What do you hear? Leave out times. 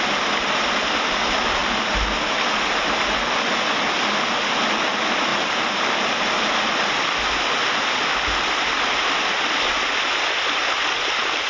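Water pouring in a curtain off the Tobashi wooden aqueduct bridge and splashing into the canal below: a loud, steady rush.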